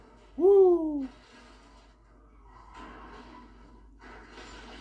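A short, loud wordless vocal exclamation with a rising-then-falling pitch, about half a second in. After it, faint film soundtrack from the TV's speakers.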